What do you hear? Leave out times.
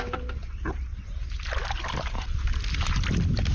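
Shallow water sloshing and splashing.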